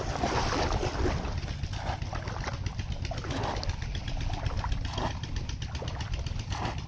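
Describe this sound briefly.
Water splashing and sloshing as a bamboo cone fish trap is plunged again and again into shallow muddy water.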